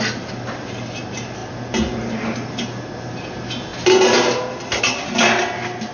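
Stainless steel pot lid and metal tongs clanking as the lid is lifted off a cooking pot. A few light clicks come first, then two louder ringing clanks, about halfway through and near the end, over a steady low hum.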